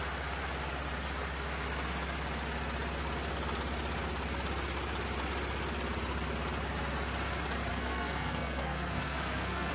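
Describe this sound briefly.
Terex Evoquip Harrier 220 compact scalping screen running: its Kohler engine hums steadily with evenly spaced low tones under an even wash of higher mechanical noise.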